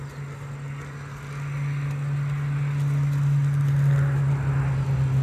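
Honeybees buzzing around an open nuc hive, a steady low hum that swells to its loudest a little past the middle and then eases.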